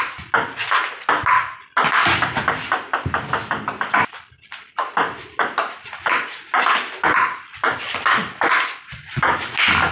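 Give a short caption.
Table tennis ball clicking back and forth off the paddles and the table in fast rallies.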